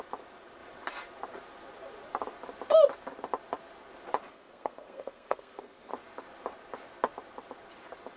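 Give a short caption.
Puppy and kitten playing on a quilted bed: faint scattered small clicks and rustles.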